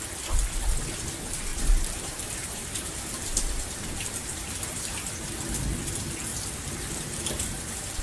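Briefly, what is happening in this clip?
Heavy rain falling steadily.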